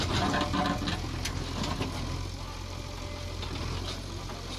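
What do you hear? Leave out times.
JCB 3DX backhoe loader's diesel engine running steadily as the backhoe digs into stony soil.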